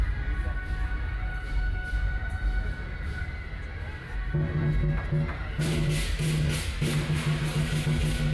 Traditional temple festivals, Binaural recordings, Sony PCM D50 + Soundman OKM II, ( Sound and Taiwan - Taiwan SoundMap project / SoundMap20121115-8 )